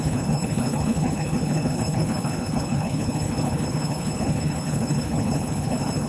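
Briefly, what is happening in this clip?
Front-loading washing machine humming steadily and evenly while its drum stands still with water in it, typical of the drain pump running ahead of the spin.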